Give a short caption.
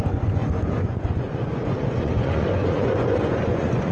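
O scale model freight train running on three-rail track, heard from on board: a steady rumble of the motor and wheels on the rails.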